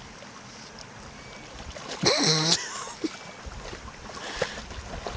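A hooked pike thrashing in shallow lake water at a wading angler's legs, with one loud splash about two seconds in.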